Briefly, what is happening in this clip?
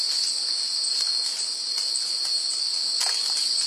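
Insect chorus, a steady high-pitched cricket-like trilling drone that never breaks.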